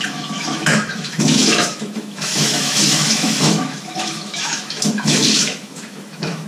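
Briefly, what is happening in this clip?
Kitchen tap running into a small stainless-steel saucepan held in a steel sink, filling it with water in several spurts, with clinks of metal on metal.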